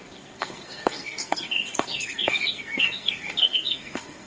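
A songbird singing a busy phrase of quick chirps and warbles from about a second in until near the end, over steady footsteps at about two steps a second.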